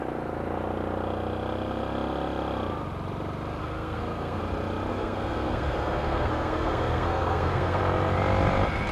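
Yamaha Sniper 155's single-cylinder engine running under acceleration, rising in pitch, dropping about two and a half seconds in and again near the end as it shifts up, with a low rumble and road noise under it.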